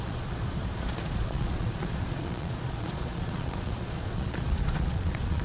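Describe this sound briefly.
Curved billhook knife knocking into palmyra fruit on a wooden log: a few sharp knocks.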